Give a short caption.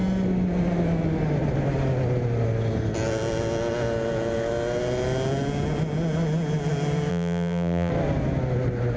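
Go-kart engine at racing speed, heard from on board the kart.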